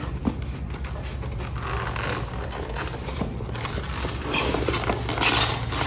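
Cardboard box and its paper packing rustling and scraping as contents are handled and lifted out by hand, getting louder near the end, over a low steady hum.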